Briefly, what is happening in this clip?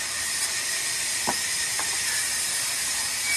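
Large vertical band saw ripping a yew plank fed by hand along its table: a steady high hiss of the blade cutting through the wood, with a few faint ticks.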